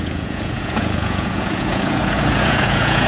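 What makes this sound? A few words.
engine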